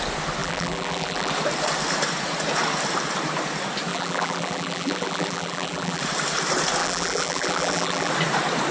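Steady wash of the sea against breakwater rocks, with a few faint clicks as fishing tackle is handled.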